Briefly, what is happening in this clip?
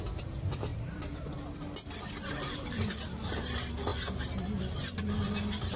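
Metal ladle scraping and clinking against a steel wok as oil sizzles in it.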